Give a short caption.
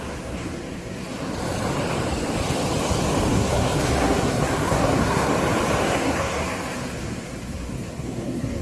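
Surf breaking on a sandy beach in a rough post-typhoon sea.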